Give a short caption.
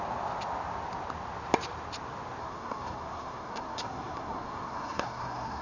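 Tennis ball struck by rackets and bouncing on a hard court: a scattered series of sharp pops.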